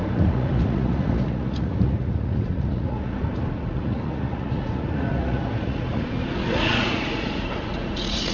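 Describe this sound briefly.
Road traffic.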